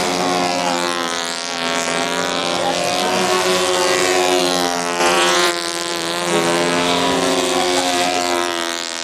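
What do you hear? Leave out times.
Small engines of several radio-controlled model biplanes buzzing overhead at once. Their pitches rise and fall, and the sound swells and fades as the planes circle and dive.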